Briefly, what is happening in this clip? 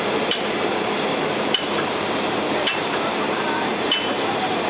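Standing X class rack-tank steam locomotive hissing steadily.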